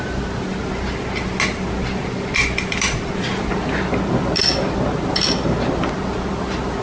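A few sharp clicks and taps of a metal lever-release ice cream scoop against a small ceramic plate as a ball of thick Greek yogurt is let go, then light clicks as cacao nibs are set down on the plate, the loudest about four and a half seconds in. A low, steady room hum runs underneath.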